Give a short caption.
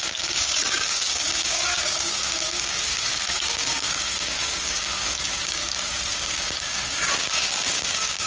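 Sliced small onions (shallots) sizzling in hot oil. The sizzle starts suddenly and loud as they hit the oil and runs on, with fine crackling clicks as they are stirred with a wooden spatula.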